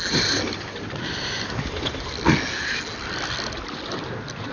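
Fishing reel being worked against a heavy fish pulling deep, its mechanism clicking and grinding, over steady strong wind and water against the boat, with a few short sweeping sounds.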